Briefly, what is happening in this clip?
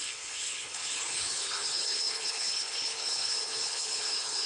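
Angle grinder slowed by a dimmer, grinding a knife blade forged from bearing steel: a steady motor whine that wavers slightly under pressure on the blade.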